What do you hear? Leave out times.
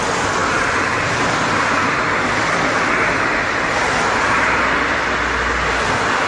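Road traffic passing on a town street: the steady noise of car tyres and engines.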